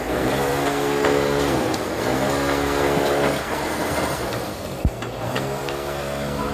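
A motor revving up and falling back three times, each run lasting about a second and a half. A single sharp knock about four and a half seconds in.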